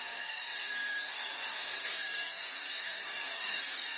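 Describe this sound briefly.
Evolution Rage 5-S table saw's 255 mm blade rip-cutting a length of timber along the grain: a steady, loud high whine and rasp of cutting. The whine's pitch dips briefly now and then as the blade takes load.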